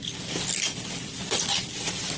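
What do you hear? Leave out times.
Plastic packaging wrap being pulled and torn off a boxed part, with irregular crinkling and a few sharp rustles.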